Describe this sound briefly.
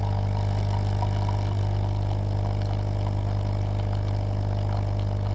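Capsule coffee machine's pump humming steadily while it brews, with coffee streaming into a ceramic mug.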